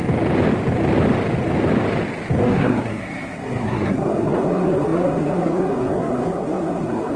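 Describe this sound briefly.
Rumbling roar of a rocket engine under thrust.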